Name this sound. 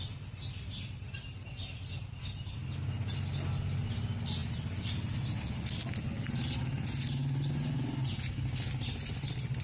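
leaves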